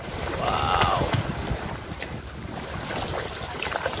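Wind buffeting the microphone in a low, uneven rumble, with a brief rising-then-falling call about a second in.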